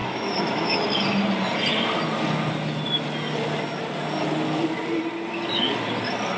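Radio-controlled model tractors driving through dirt and wood chips: a steady din of small motors humming and whining, with faint rising and falling high whines now and then.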